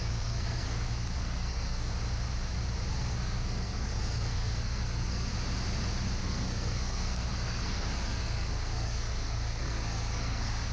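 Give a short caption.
Piper Cherokee 180's four-cylinder Lycoming engine and propeller droning steadily, heard from inside the cabin on final approach, with some rush of air.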